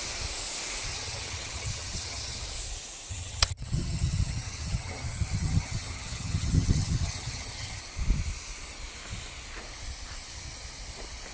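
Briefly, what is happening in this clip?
Garden sprayer wand's nozzle hissing as it mists potato plants.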